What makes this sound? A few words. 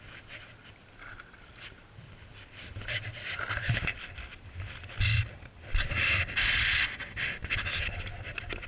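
fishing reel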